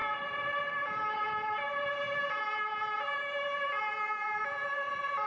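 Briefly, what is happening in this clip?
Several German police two-tone sirens (Martinshorn) sounding at once, each switching between a high and a low note, their patterns overlapping out of step.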